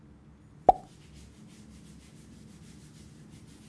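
A single sharp wet plop about a second in, then a run of soft, quick rubbing strokes of soap being scrubbed into wet hair.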